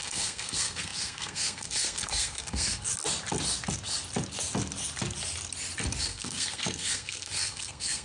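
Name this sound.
spray bottle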